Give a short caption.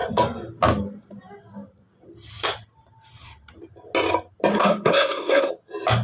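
A metal spoon clinking and scraping against a metal pot and dish as chicken curry is spooned out and spread over a layer of rice.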